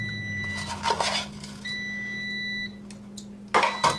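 Countertop air fryer oven beeping: a steady high beep about a second long, repeated every two seconds or so, over a steady low hum. A scrape comes about a second in, and a couple of sharp knocks near the end are the loudest sounds.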